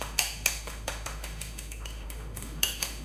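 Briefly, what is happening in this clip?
A fork whisking egg batter in a glass bowl, its tines clicking against the glass in quick, uneven strokes.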